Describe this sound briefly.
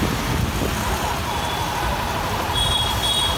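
Busy street traffic of cars, auto-rickshaws and motorbikes running steadily.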